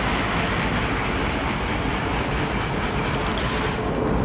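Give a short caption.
Steady outdoor street noise with a constant low rumble, as of a busy city street heard while walking.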